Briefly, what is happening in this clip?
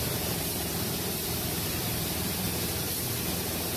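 Compressed-air paint spray gun hissing as coats of red colour are sprayed onto a car body.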